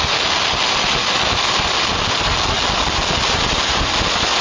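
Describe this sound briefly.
MIG welding arc running a fillet weld with 1.0 mm wire at 32 volts and a wire speed of 500, settings in the spray-transfer range.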